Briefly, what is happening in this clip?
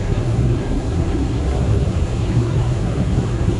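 Street traffic heard through a vehicle window.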